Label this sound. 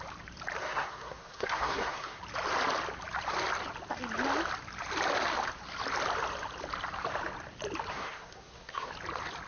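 wading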